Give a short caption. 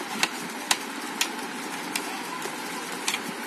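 Scattered light clicks and taps of a thin tool and hands on the plastic case of a set-top box, over a steady background noise.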